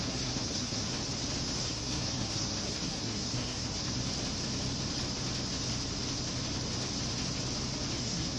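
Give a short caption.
Claas Matador Standard combine harvester running steadily while cutting and threshing triticale, heard from the driver's platform: a steady engine tone over a dense, even rattle of the working machine.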